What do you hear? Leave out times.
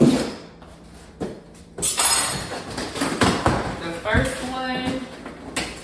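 Cardboard shipping box being cut open and pulled apart by hand, with rustling of the cardboard flaps and a series of short knocks and scrapes.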